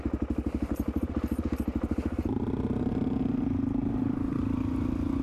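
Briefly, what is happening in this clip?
Dirt bike engine idling with a fast, even beat after being started.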